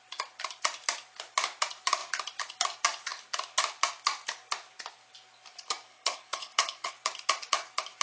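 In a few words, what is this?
fork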